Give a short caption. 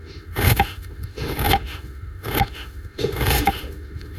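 Food being cut with a blade.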